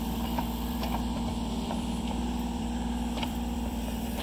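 Excavator's diesel engine running steadily at a constant speed, with a few faint clicks.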